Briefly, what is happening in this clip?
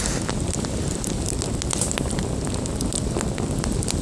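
Wood campfire crackling: irregular sharp pops from burning logs over a steady low rush.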